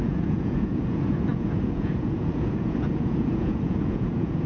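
Steady cabin noise of an Airbus A320-214 on descent, heard from a window seat near the wing: a dull engine and airflow rumble with a faint steady hum.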